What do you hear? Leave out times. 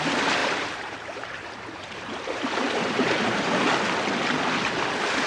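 Bow wave of the three-masted schooner STS Malcolm Miller, heard from the bowsprit at about 4 knots in a 9-knot wind: a continuous rush of water along the stem that swells and eases in slow surges, dropping away briefly several times.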